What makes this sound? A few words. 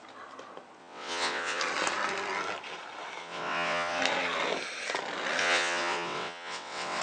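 model train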